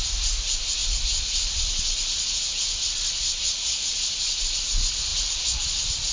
Ziqiang Rd., Guanshan Township - Cicadas sound
Traffic Sound, Cicadas sound, Hot weather, small Town
Zoom H2n MS +XY